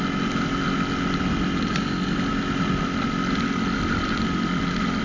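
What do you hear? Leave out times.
Dirt bike engine running steadily under way.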